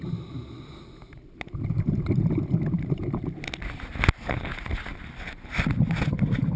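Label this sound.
scuba bubbles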